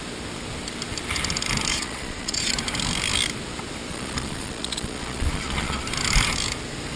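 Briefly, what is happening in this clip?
Spinning reel cranked in short spells under the load of a hooked wels catfish, with rustling and knocks from the rod and reel being handled.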